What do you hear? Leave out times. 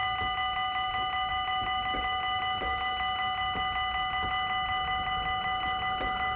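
Level-crossing bell ringing steadily in a fast, even pulse, over the faint wheel knocks of a passenger train crossing slowly.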